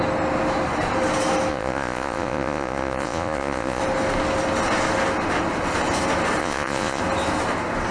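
Interior running noise of a 2017 Nova Bus LFS diesel city bus under way: a steady drivetrain and road rumble, with a thin steady whine that fades out about five seconds in.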